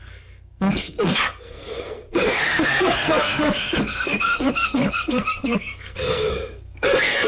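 A man laughing that he cannot hold in. It starts as short sharp bursts, then becomes a long run of rapid, high-pitched laugh pulses about three a second, with one more loud burst near the end.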